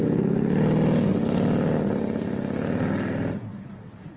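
Hot-rodded Chevrolet pickup's engine revving hard as the truck powers round a dirt turn, its note rising and falling. The engine sound drops away suddenly about three seconds in as the truck pulls off into the distance.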